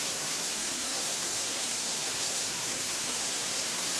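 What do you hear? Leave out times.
A large waterfall swollen with floodwater, rushing steadily as a dense, even wash of water noise.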